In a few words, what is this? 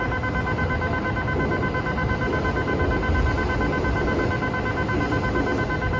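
train station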